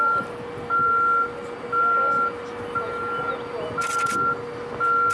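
A vehicle's reversing alarm beeping steadily, about once a second, with six evenly spaced beeps over a steady hum.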